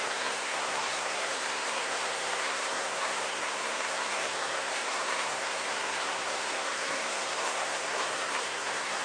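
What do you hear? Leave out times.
Mountain stream water rushing steadily, an even, unbroken roar of flowing water.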